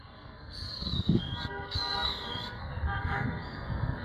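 City ambience: a steady low rumble of traffic with distant vehicle horns tooting briefly, and a high whistling tone that dips and rises again, twice.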